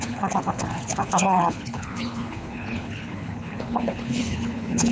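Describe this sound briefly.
Aseel chickens clucking in short bursts as they feed, with sharp ticks of beaks pecking grain from a steel bowl.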